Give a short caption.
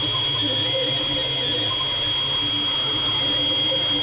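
FDM 3D printer running mid-print: a steady high-pitched whine over a low hum, with small irregular changes from the moving head's motors.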